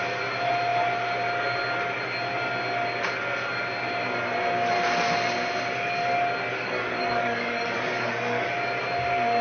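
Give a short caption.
Corded upright vacuum cleaner running steadily with a constant whine as it is pushed back and forth over a rug, sucking up scattered crumbs. Several brief hissing surges come and go as it works.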